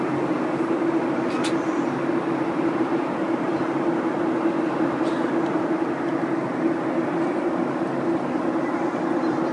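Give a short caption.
Steady drone of a SpiceJet Boeing 737's turbofan engines and rushing air, heard inside the cabin by the window over the wing, with a strong low hum holding level throughout the climb after takeoff.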